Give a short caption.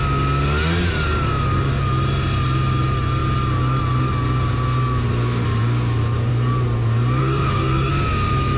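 Taiga Varyag 550 snowmobile's two-stroke engine running while riding.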